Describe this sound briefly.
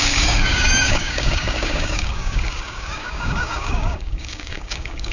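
Electric motor whine from a delta/wye-switchable brushless motor driving across rough ground.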